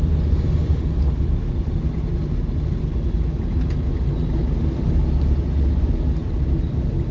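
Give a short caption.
Cabin noise of a vehicle driving slowly along a dirt road: a steady low rumble of engine and tyres.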